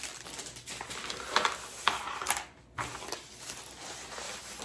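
Thick plastic dust bag rustling and crinkling in short spurts as a rolled canvas is handled and slid out of it, with a few sharp crackles.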